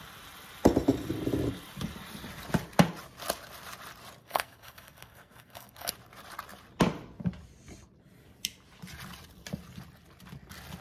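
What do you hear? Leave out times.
Metal tongs clicking and scraping against a frying pan as sauce-coated fried chicken is tossed, with the pan knocked and slid on a glass-top stove.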